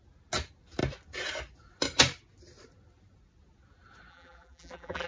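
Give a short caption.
A metal ruler and washi tape being handled on a wooden desk: a quick series of short clicks, scrapes and rustles.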